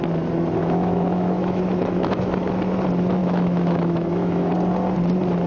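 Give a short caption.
Car engine heard from inside the cabin during an autocross run.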